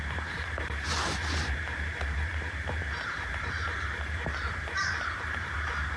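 A crow cawing faintly: one harsh caw about half a second in and a weaker one about four and a half seconds in.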